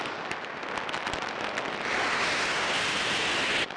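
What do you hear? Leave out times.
Scuba diver breathing through a regulator underwater.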